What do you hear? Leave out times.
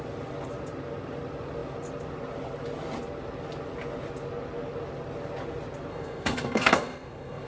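Steady hum of a ventilation fan, with several fixed tones.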